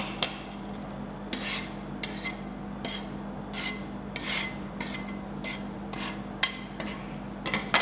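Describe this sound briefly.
Steel ice-cream scrapers chopping corn kernels on the steel cold plate of a rolled ice cream pan.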